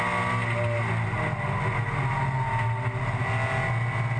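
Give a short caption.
Alfa Romeo 156 GTA race car's engine heard inside the cockpit at racing speed, its pitch climbing through the gears and dropping back several times, with road and wind noise underneath.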